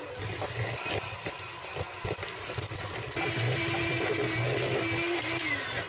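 Electric hand mixer running, its beaters creaming softened butter in a bowl, with scattered knocks. A higher motor whine comes in just under three and a half seconds in, dips near the end, and the mixer then cuts off.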